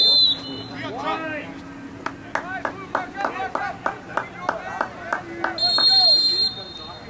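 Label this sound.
whistle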